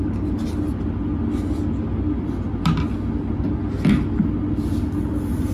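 Assembled plastic toy dinosaur set down on a wooden tabletop: two light knocks, the louder just after four seconds in, over a faint steady low hum.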